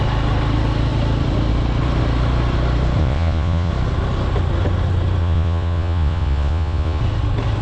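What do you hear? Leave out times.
Motorcycle engine running steadily while the bike is ridden along a road, a constant low hum with a rush of air and road noise over it.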